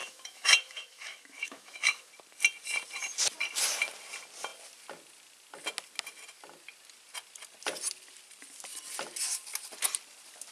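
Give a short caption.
Irregular light metallic clinks, rattles and scrapes of a timing chain and engine parts being handled as the chain is worked through the cylinder head of a 150cc go-kart engine and lined up with its chain guides.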